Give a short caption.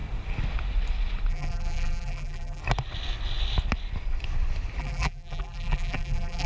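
Wind buffeting the microphone of a handlebar-mounted camera as a bicycle rolls along a paved road, a heavy steady rumble. Occasional sharp knocks and rattles come from the bike over bumps in the road.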